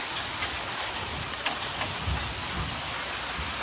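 Steady rain falling on surfaces with scattered drop ticks, and a short low thump about two seconds in.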